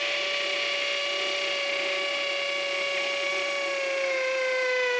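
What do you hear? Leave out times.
Hilti SF 6H-A22 cordless hammer drill running steadily as a 1/8-inch bit bores into a concrete block.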